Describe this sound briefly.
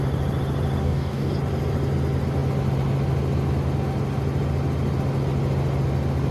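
Helicopter engine and rotor heard from inside the cabin in flight: a loud, steady drone with a strong low hum.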